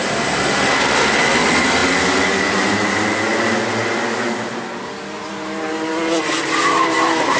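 A pack of Rotax two-stroke racing karts going by, loudest about a second in; after a dip near the middle, a single kart's engine is heard with its pitch rising and falling.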